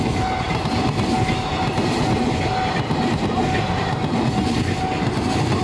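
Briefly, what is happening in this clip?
Freight train of container wagons rumbling and clacking across a level crossing.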